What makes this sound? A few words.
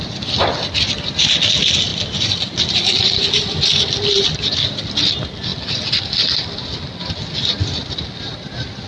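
dry leaves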